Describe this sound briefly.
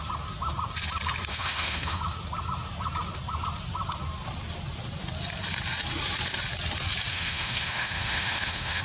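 Forest background sound.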